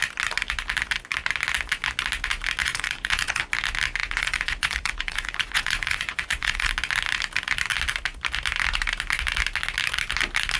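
Fast, continuous typing on an aluminium-case, gasket-mounted LEOBOG Hi75 mechanical keyboard with PBT keycaps. Many keystrokes a second, close-up.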